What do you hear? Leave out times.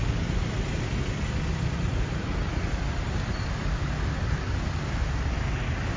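Motorcycle taxi riding through city traffic: steady engine and road noise with no breaks.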